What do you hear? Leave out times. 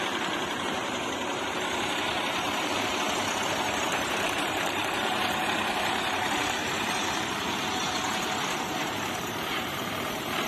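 Diesel tractor engine running steadily, loud and even throughout.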